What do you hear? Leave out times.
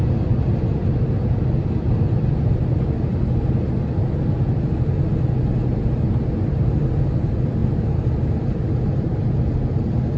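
Cabin noise of an Airbus A350-900 in flight: a steady low rumble of its Rolls-Royce Trent XWB engines and the airflow over the fuselage, unchanging throughout.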